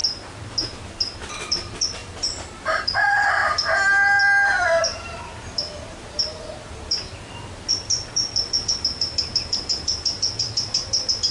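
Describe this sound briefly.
Lovebird calling.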